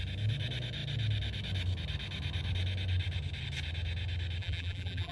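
Spirit box sweeping through radio frequencies: a steady, rapidly chopped rasping static with a low hum underneath.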